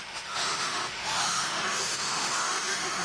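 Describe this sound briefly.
Several two-stroke motocross bikes revving hard as they race past, their engines rising and falling in pitch over and over and overlapping one another, over a steady hiss.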